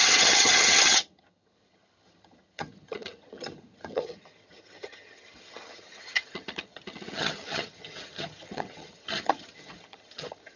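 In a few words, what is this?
cordless drill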